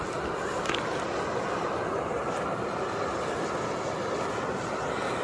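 Steam rushing steadily out of a fumarole vent in a geothermal field, a constant hiss and rush with no let-up.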